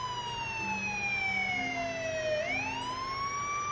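Police car siren wailing: the pitch falls slowly, then sweeps quickly back up about two and a half seconds in and begins falling again.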